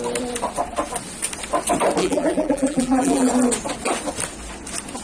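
Chickens clucking in short calls, with a longer drawn-out call between about one and a half and three and a half seconds in. A single sharp click just after it is the loudest sound.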